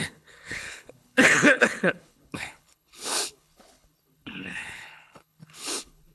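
A man crying: broken, voiced sobs, the loudest about a second in, then several sharp sniffs and breaths through the nose.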